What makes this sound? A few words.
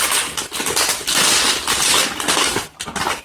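wrapping paper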